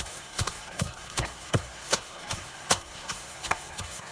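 Food being pounded inside a plastic bag on a kitchen counter: steady, even thumps, about two to three a second.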